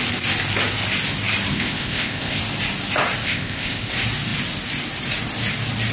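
Salt shaker shaken over a pan of spaghetti: a run of light, irregular ticks and rattles as the salt goes on, over a steady low hum.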